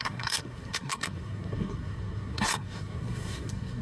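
Bolt of a K98k Mauser rifle being worked and drawn out of the action: a few sharp metallic clicks in the first second, then one louder clack near three-quarters of the way through.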